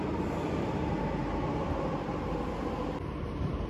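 Delhi Metro train running into an underground platform: a loud, steady rumble with a steady hum over it, dropping a little about three seconds in.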